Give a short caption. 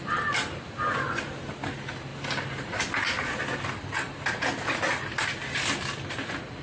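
Irregular crinkling, rustling and clicking of packaging as a new windscreen wiper blade is pulled out of its cardboard box and wrapper and handled.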